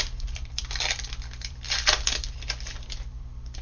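A foil trading-card booster pack torn open and crinkled by hand: a sharp tear right at the start, then a few shorter bursts of rustling foil, with a steady low hum underneath.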